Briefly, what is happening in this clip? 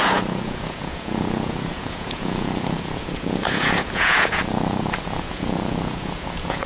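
Domestic cats purring steadily with a low rhythmic pulse while a ginger kitten nurses on its mother.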